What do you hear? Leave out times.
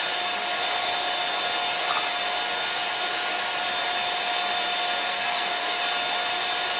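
Electric hand mixer running steadily at one speed, a constant motor whine, its beaters whipping instant cappuccino, sugar and hot water in a glass into dalgona coffee foam.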